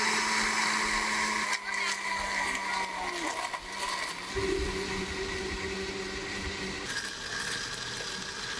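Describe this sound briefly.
Panasonic countertop blender crushing ice and watermelon into a smoothie.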